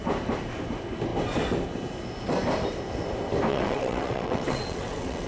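JR Kyushu 813-series electric train running on the line, heard from inside the front car: a steady rumble of wheels on rail with repeated clacks over rail joints.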